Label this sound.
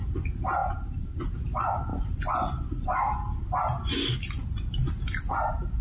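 dog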